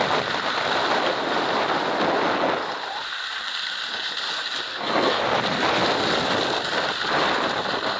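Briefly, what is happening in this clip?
Skis carving and scraping over hard-packed snow at speed, swelling in surges with each turn, mixed with wind rushing over the camera's microphone.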